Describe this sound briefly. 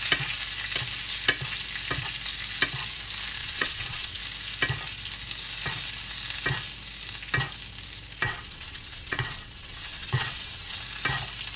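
Onions frying and sizzling in butter in a pan, with a steady hiss.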